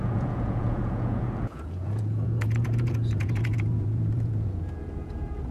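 Car cabin noise while driving: a steady engine and road drone that shifts abruptly to a steadier hum a little under one and a half seconds in, with a brief quick run of clicks about two and a half seconds in.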